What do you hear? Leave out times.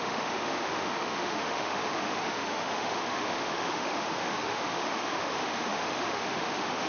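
A large waterfall's steady rush of falling water, a dense unbroken hiss with no let-up.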